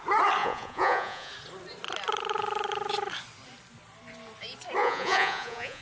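Small puppy tugging on a toy, giving two short high barks, then a drawn-out pulsed growl lasting about a second, and another bark near the end.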